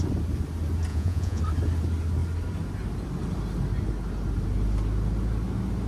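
Safari ride truck's engine running as it drives along, a steady low drone that shifts lower about halfway through.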